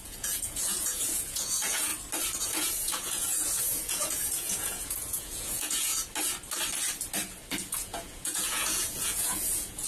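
Irregular clinking and clattering of plates and cutlery.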